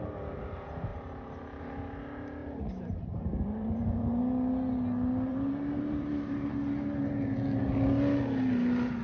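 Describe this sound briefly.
Sandrail engine running hard under throttle.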